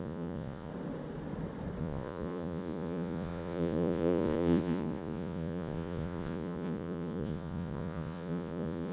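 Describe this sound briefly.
Surf washing and breaking over a rocky shoreline at the waterline, with wind on the microphone.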